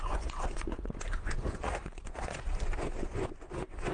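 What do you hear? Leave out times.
Refrozen crushed ice being bitten and chewed close to the microphones: a dense, irregular crunching and crackling of granular ice.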